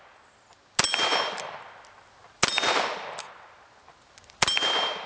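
Three shots from a Diamondback Sidekick .22 revolver, a second and a half to two seconds apart. Each is followed at once by the ringing of a hit steel target plate, which dies away over about a second.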